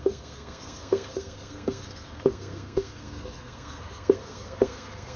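Marker pen writing on a whiteboard: about eight short, irregular strokes, each a brief tap or squeak of the tip on the board.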